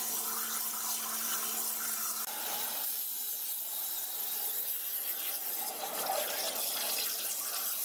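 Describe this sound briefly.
Flow Mach500 waterjet cutting machine with its drill accessory at work.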